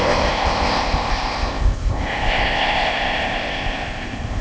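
Ujjayi breathing: two long, hissing breaths drawn through a narrowed throat, with a short pause between them about two seconds in.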